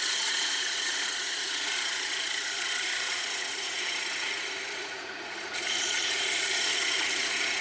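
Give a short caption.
A gouge cutting the face of a spinning walnut plate on a wood lathe: a continuous scraping hiss of the cut, with the lathe running underneath.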